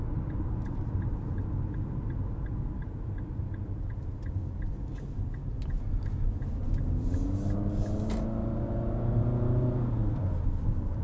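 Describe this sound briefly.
Cabin rumble of a 2022 Infiniti QX55 cruising at about 40 mph: steady road and tyre noise with its 2.0-litre variable-compression turbo engine underneath.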